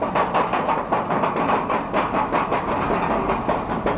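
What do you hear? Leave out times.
Bolliger & Mabillard roller coaster train climbing its chain lift hill.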